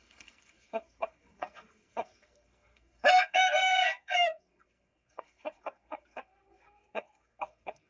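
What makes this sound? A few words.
rooster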